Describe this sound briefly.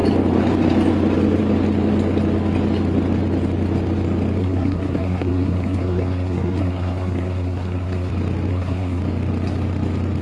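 Engine of a squid-fishing boat running steadily, a low even hum.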